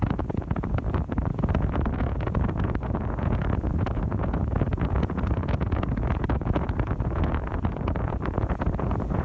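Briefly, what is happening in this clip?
Strong wind rushing and buffeting the microphone aboard a cruising sightseeing ship, over a steady low rumble of the vessel under way.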